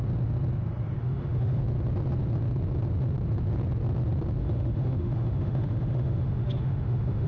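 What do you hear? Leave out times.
Steady low rumble from an outdoor webcam microphone.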